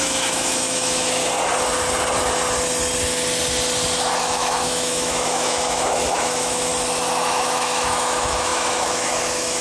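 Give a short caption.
Pressure washer running, its jet of water spraying and spattering on cast iron and steel pans, blasting off rust and old seasoning loosened by a vinegar soak.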